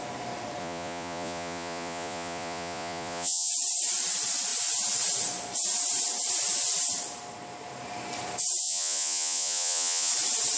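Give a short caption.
Compressed-air paint spray gun hissing as silver base coat goes onto a car bumper.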